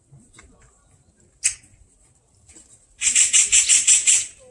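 Oriental magpie chattering: a loud, rapid, harsh rattle of about eight notes, roughly six a second, lasting just over a second, with one short sharp note a little earlier.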